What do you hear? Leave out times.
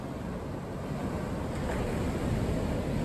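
Ocean surf.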